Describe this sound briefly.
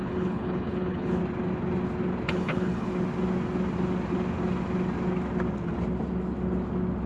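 Scania DC9 five-cylinder diesel engine of a Scania K230UB city bus, heard from inside the bus. It runs steadily.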